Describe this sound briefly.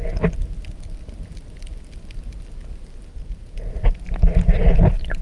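Shallow seawater heard partly underwater.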